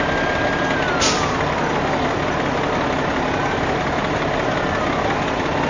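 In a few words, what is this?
fire engine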